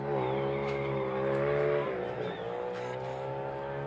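Motorcycle engine held at high revs, its pitch dipping briefly about half a second in and again around two seconds.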